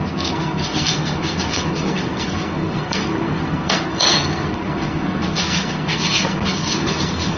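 A cockatoo eating from a stainless steel bowl: soft repeated rustling as its beak works the food, and a few clicks about three to four seconds in, ending in one sharp ringing clink of beak against the metal bowl.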